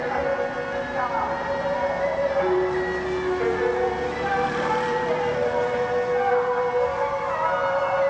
Funeral team
Sony Hi-MD MZ-RH1 +Sony ECM-MS907